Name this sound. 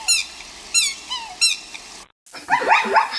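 zebra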